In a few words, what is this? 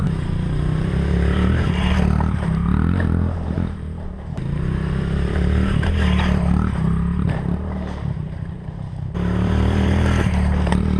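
motorcycle engine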